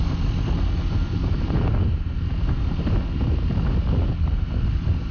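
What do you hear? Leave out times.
Wind buffeting the microphone while riding a 2021 Sinnis Terrain 125 motorcycle, its 125 cc single-cylinder engine running underneath as a steady low rumble.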